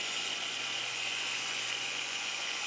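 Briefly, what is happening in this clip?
Small handheld pad machine running against a plastic car headlight lens during restoration.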